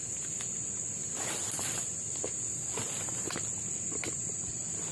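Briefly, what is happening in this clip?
Steady high-pitched drone of forest insects, unbroken throughout.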